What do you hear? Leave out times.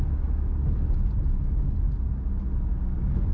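Car driving along, with a steady low mix of engine and road noise. The engine note rises and falls a few times as the speed changes.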